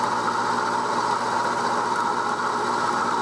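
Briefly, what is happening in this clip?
1938 Bridgeport M-head milling machine running steadily with a constant whine while a 10 mm end mill roughs out a pocket in the block under flood coolant.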